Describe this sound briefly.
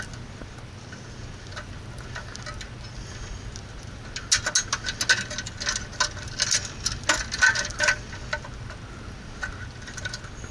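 Scattered clicks and light metallic rattles of hands working stiff wiring into a sheet-metal breaker box and handling tools.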